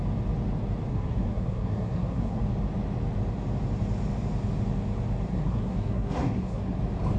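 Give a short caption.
Heavy diesel engines running steadily at idle, from the trucks and the mobile crane, with a few short sharp knocks.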